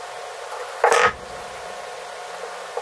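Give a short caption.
Irregular knocks, clacks and a few heavier thumps of wood pieces and tools being handled on a workbench.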